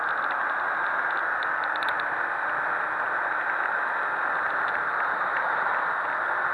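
Steady rush of wind over the microphone of a Honda CBF250 motorcycle being ridden hard toward top speed, the engine buried under it and the noise growing slightly louder.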